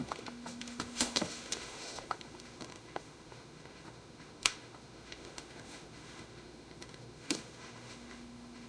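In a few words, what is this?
handling noise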